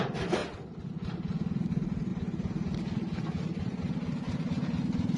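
Single-cylinder diesel engine of a công nông farm truck idling with a steady, fast putter. Two heavy thuds come close together about a quarter and half a second in.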